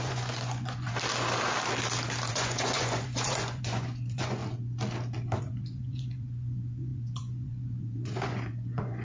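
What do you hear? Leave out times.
Dry cereal poured from a plastic bag into a bowl.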